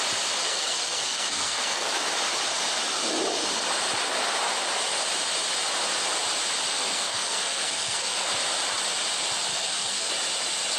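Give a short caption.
Pool water sloshing and splashing as a polar bear swims and pushes a plastic drum, over the steady rush of a water spout falling into the pool.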